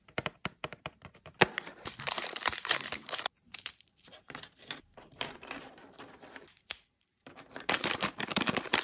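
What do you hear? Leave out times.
Crinkling, rustling and light clattering of dry snacks (breadsticks, dried bagel rings, crackers and cookies) being handled and laid onto a bamboo serving platter.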